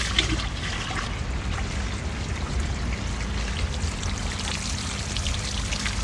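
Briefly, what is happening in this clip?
Water trickling steadily, with a few light knocks and clicks scattered through it.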